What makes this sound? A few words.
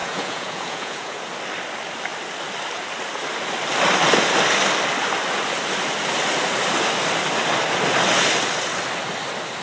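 ocean waves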